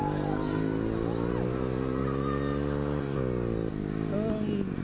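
Modified Honda motorcycle with a freshly fitted aftermarket exhaust, riding under throttle: the engine note climbs steadily for about three seconds, then drops as the throttle is eased off.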